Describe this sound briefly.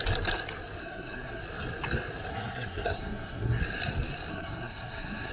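Bicycle in motion: a steady rolling rumble and hum, broken by frequent small rattles and clicks.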